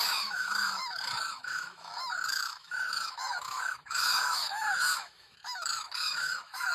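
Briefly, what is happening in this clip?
A flock of demoiselle cranes calling, many overlapping calls without a break, as the flock circles low overhead toward live decoy cranes on the ground.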